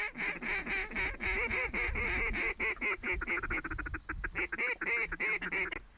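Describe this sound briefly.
A large flock of ducks and geese calling overhead in a dense, rapid chorus.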